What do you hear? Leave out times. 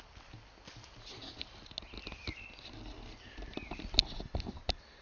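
Camera being picked up and carried while walking through woodland undergrowth: handling knocks, rustling and footsteps.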